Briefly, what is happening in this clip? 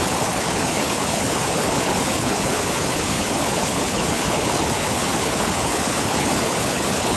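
Whitewater rapids running high over granite rock ledges: a steady, unbroken rush of water.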